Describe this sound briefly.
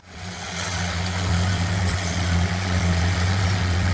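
Heavy earthmoving machine's engine running steadily with a deep drone.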